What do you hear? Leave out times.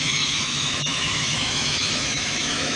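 Hand-held gas torch flame burning steadily: a loud, continuous rush of noise.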